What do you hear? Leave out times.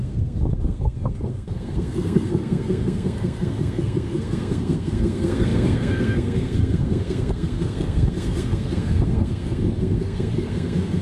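Express passenger train running along the line, heard from the open door of a coach: steady noise of the coaches' wheels on the rails.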